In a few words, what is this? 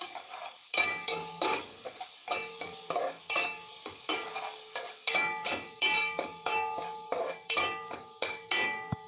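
frying pan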